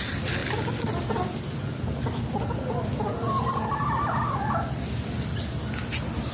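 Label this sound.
bird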